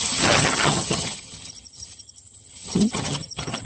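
Dry grass stems rustling and crackling as hands push through them. Under it a steady high insect buzz runs throughout, and from about halfway a rapid, even run of insect pulses is joined by a couple of soft knocks.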